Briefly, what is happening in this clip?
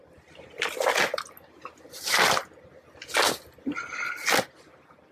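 Hands sweeping and spreading crumbly matured compost in a worm farm bin.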